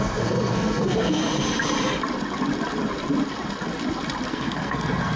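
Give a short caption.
Scuba diver breathing through a regulator underwater.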